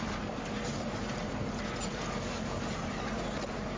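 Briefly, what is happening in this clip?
Steady loud machinery noise from cargo-handling equipment and engines during a frozen tuna discharge.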